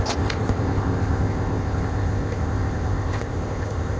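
Steady low outdoor background rumble, with a few short light clicks in the first second as a card is handled.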